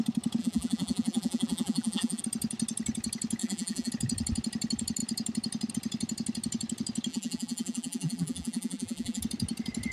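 A hand tractor's single-cylinder diesel engine chugging steadily under load as it drags a wooden levelling board through paddy mud. It grows quieter as it moves away, and a brief high chirp comes near the end.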